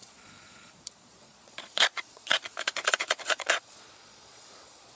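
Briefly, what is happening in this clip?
Pressure flaking a small flint drill bit: sharp clicks as tiny flakes snap off the stone under a hand-held flaker.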